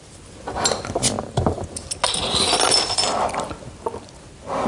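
Glass clinking and knocking: a stout bottle being handled and uncapped, and stemmed beer glasses clinking together as one is taken from the row. A few sharp clicks about a second in, a longer clatter of glass a little past the middle, and a softer knock near the end.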